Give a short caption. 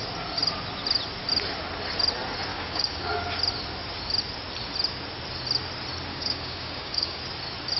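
Crickets chirping in a steady, evenly spaced rhythm on a summer evening.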